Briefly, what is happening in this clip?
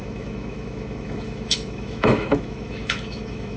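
Steady low hum in the room.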